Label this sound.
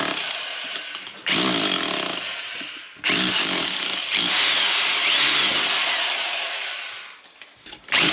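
hammer drill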